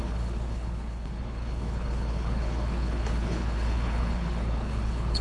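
Steady low rumble of the playing hall's background noise, with a few faint sharp ticks from the table tennis ball near the end.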